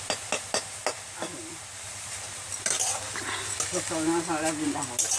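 Leafy greens frying in a metal kadai, sizzling while a metal spatula stirs them, with repeated sharp clicks of the spatula striking and scraping the pan.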